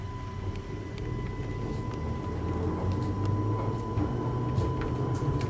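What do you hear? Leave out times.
Converted ex-London Underground D Stock train (Class 230) heard from inside the carriage as it pulls away: a low running rumble that grows louder and rises in pitch as the train gathers speed.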